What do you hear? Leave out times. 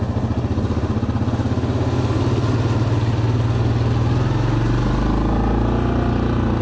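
2019 Yamaha Kodiak 700 ATV's single-cylinder engine running under way, its pitch rising and falling as the throttle changes.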